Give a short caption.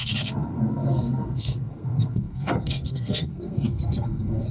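Kitchen knife scraping and slicing through mango.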